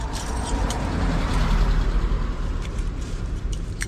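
A car driving past, its engine rumble and tyre noise rising to a peak about one and a half seconds in and then fading, with a few light clicks close by.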